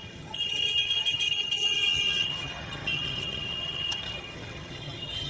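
Vehicle horns honking over street traffic noise: a long steady honk lasting nearly two seconds starts about half a second in, and a shorter one sounds around three seconds in, followed by a sharp click.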